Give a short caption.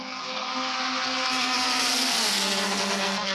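Race car engines passing at speed on the circuit.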